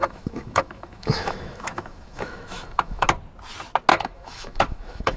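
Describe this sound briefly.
Plastic door-sill guard being pressed onto a car's door sill: a series of sharp clicks and knocks as its clips snap into place, with rustling of the trim between them.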